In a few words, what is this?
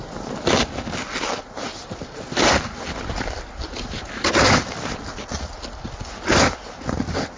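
snow shovel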